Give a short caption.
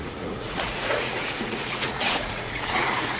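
A carpet runner and ramp pieces being dragged and scraped across the wooden ramp of an enclosed car trailer, a steady rustling scrape with several knocks.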